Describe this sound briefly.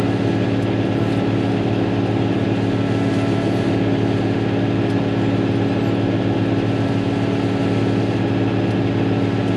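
Caterpillar motor grader's diesel engine running steadily at constant speed, heard from inside the cab.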